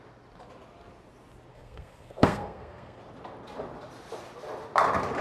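Storm Sun Storm bowling ball thrown down a lane: one sharp thud as it lands on the lane about two seconds in, a low roll, then a clatter of pins about four and a half seconds in.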